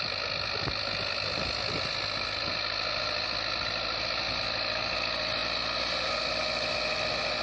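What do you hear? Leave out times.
QLN1004 farm tractor's diesel engine running steadily at work, growing slightly louder over the stretch.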